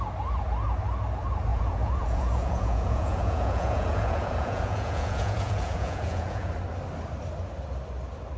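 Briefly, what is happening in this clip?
Emergency vehicle siren over a steady low street-traffic rumble.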